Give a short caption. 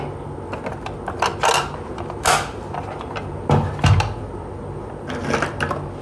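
Hard plastic toy kitchen pieces handled by hand.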